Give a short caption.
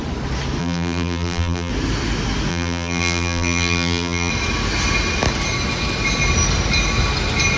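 An approaching LIRR EMD MP15AC diesel switcher locomotive, its engine rumble growing steadily louder as it nears.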